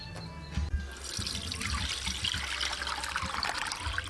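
Coconut milk, squeezed from grated coconut, trickling and splashing through a plastic strainer into a pot of milk, starting about half a second in.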